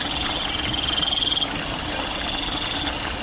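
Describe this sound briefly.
Night insects calling.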